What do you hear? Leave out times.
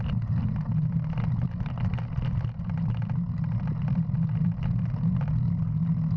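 Mountain bike ridden fast on a road at night, heard from a camera on the bike: a steady, loud low rumble of wind on the microphone and tyres rolling.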